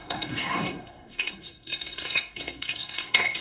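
A metal spoon scraping and clinking against the inside of a pressure cooker pot as spoonfuls of ghee are dropped into the oil, in several short scrapes and taps.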